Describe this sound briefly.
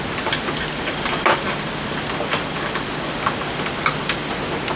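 Irregular light clicks and snaps of plastic toy packaging being handled and pried at.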